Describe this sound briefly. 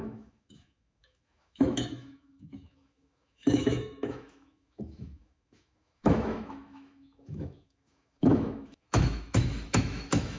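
Metal knocks and clanks on a steel bench vise and workbench as a microwave magnetron is handled and clamped in the vise.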